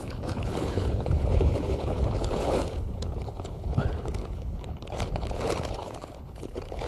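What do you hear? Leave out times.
Bag of damp loam crinkling and rustling as handfuls of soil are scooped out of it, with irregular small crunches and scrapes.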